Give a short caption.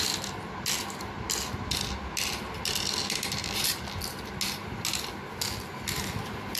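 Cowrie shells clicking as they are dropped one by one into the cups of a pallanguzhi board during sowing.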